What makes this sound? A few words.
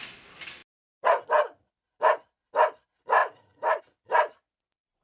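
dog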